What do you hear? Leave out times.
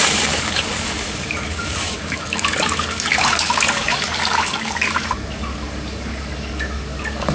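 Water sloshing, trickling and dripping in a hydrographic dip tank as a painted deer skull mount is pushed down into the water and lifted back out, with water running off it.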